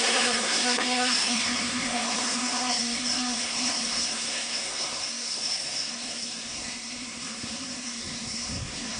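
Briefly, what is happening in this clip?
Quadcopter's four Sunnysky X2212 brushless motors and propellers humming in flight, with several pitches that shift slightly as the throttle changes.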